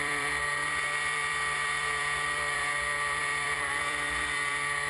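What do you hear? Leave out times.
Electric motor of a radio-controlled F-15 model jet, heard from the onboard camera as a steady whine of several tones over rushing air.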